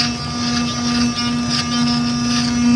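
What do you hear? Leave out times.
Corded electric hair clippers buzzing steadily while cutting hair at the back and side of the head.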